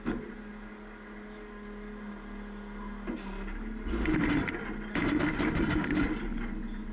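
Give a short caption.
Heavy diesel truck engine idling steadily.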